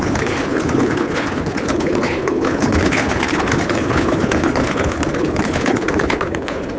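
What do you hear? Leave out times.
A large flock of domestic pigeons cooing without pause, with wings flapping as birds take off and land.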